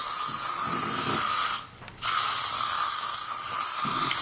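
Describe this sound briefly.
OFF! Deep Woods aerosol insect repellent can spraying in long steady hisses.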